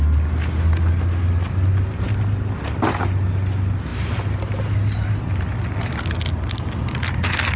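Steady low engine rumble of an idling motor vehicle, with a single sharp click about two and a half seconds in.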